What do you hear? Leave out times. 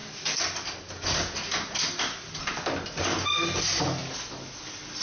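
Lock and handle of a metal apartment door being worked.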